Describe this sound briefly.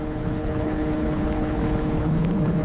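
Kawasaki Z H2's supercharged inline-four engine running at steady cruising speed in sixth gear, an even hum with rushing wind and road noise.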